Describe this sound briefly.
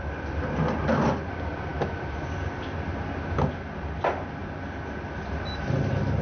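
Plastic knocks and clunks as parts of a countertop dishwasher are handled and its lid is lowered shut.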